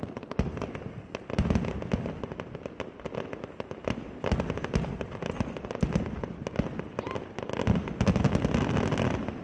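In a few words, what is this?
fireworks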